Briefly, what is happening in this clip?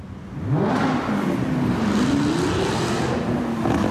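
Supercar engines accelerating past one after another, their pitch swinging up and down as they rev.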